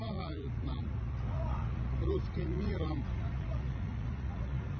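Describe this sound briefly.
A person's voice speaking in short, indistinct phrases, with pauses between them, over a steady low hum and outdoor background noise.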